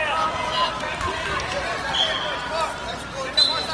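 Crowd of spectators and coaches at a wrestling tournament talking and calling out over one another, with two brief high whistle-like tones, one about halfway through and one near the end.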